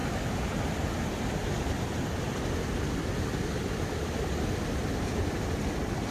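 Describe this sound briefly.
Steady rushing of a fast creek's whitewater cascading down a rocky bed.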